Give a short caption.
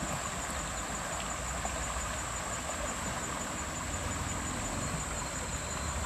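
Fast-flowing river running over shallow riffles: a constant, even rushing of water, with a thin, steady high-pitched whine above it.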